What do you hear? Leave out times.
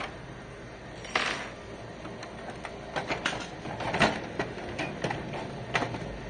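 Scattered sharp clicks, taps and small clatter of hard printer parts being handled while an HP Officejet 7612 inkjet printer is taken apart.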